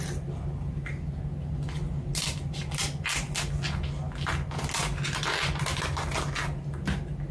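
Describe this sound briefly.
Kitchen shears snipping through a boiled lobster tail's shell.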